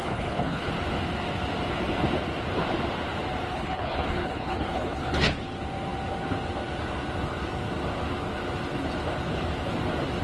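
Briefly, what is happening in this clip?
Kintetsu express electric train running at speed, heard from inside the carriage: a steady rumble of wheels on rail with scattered clicks over rail joints.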